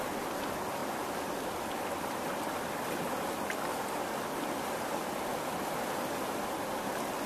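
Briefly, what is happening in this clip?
Botan River rushing and splashing over rocks along the bank, a steady sound of fast-flowing river rapids.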